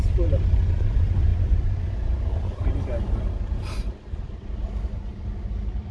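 Steady low rumble of a car running and moving slowly, heard from inside the cabin, with faint indistinct voices and a brief hiss about three and a half seconds in.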